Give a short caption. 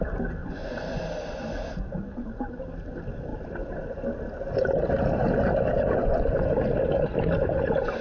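A scuba diver breathing through a regulator, heard underwater.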